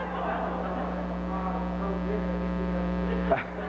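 Steady electrical mains hum and buzz in the sound system, with many even overtones. Soft audience laughter in the first second, and a sharp click about three and a half seconds in.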